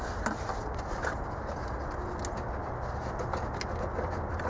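Plastic engine cover on a Nissan Titan being pulled loose by hand: a few light clicks, then one sharp knock near the end as it pops off its mounts, over a steady background hiss.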